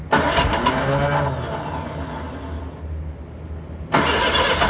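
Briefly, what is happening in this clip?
1967 Wolseley Sixteen-Sixty, heard from inside the cabin, being cranked on the starter in several short bursts that fail to catch.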